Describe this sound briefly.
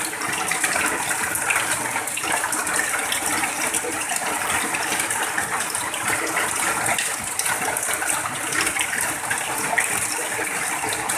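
Steady heavy rain on a tin roof and foliage, with runoff pouring off the roof edge in a stream and splashing below.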